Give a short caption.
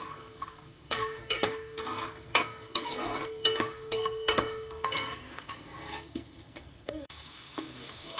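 Slotted metal spatula scraping and tapping against an aluminium pan as peanuts are stirred in oil; the pan rings at each stroke.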